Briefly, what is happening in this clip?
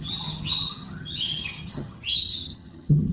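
Caged finches chirping and twittering, a steady run of short, quick, downward-sliding calls, with a few clicks and knocks of a plastic bird drinker being handled.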